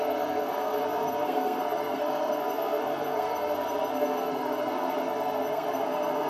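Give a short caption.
Indesit IWD71251S washing machine drum spinning at speed: a steady roar with a whir in it, the sound the owner gives as a sign that the drum bearings are starting to go.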